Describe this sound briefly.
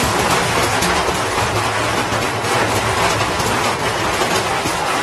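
Knife cutting a cucumber on a wooden chopping board: faint, irregular taps of the blade against the board over a steady background hiss.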